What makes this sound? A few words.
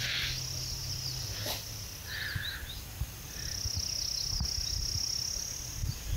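insect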